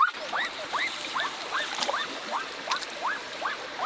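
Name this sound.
animal calls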